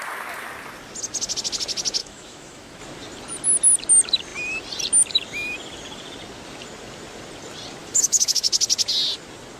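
Applause fading out about half a second in, then birdsong: a rapid high trill, a few short chirps and whistled slides, and a second rapid trill near the end, over a faint steady hiss.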